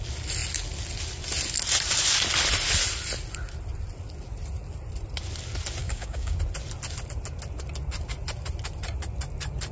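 A loud rustle through dry leaves about one and a half seconds in, then a nine-banded armadillo rooting in the leaf litter: rapid crackling scratches, about five or six a second, from about halfway through.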